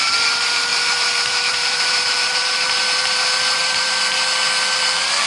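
Electric drill running steadily, its bit pressed through an elastic band onto a stripped screw head to back the screw out. The band gives the bit grip on the worn head. The motor whine steps up slightly in pitch near the end.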